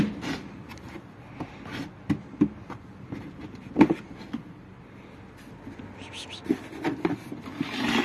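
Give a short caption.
A plastic pet carrier being handled: sharp clicks and knocks from its grille door and latch, with stretches of scraping and rubbing.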